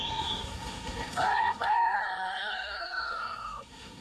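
People screaming on a swinging-boat fairground ride: a short high cry, then one long high scream of about two seconds that slowly falls in pitch.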